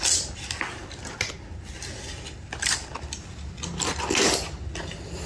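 Handling noise from a scaled costume gauntlet gripping a lightsaber hilt: scattered light clicks and clinks, with a short scrape about four and a half seconds in.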